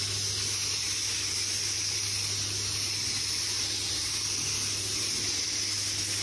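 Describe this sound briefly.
Gravity-feed spray gun spraying 2K car paint: a steady hiss of air and atomised paint.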